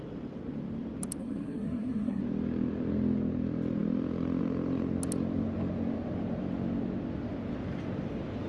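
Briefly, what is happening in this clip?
A motor vehicle passing close by on a city street.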